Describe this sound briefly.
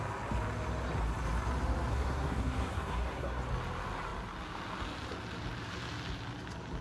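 Forklift engine running as the truck drives and manoeuvres, its note rising and falling several times as it is revved.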